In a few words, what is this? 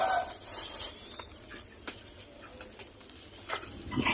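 dove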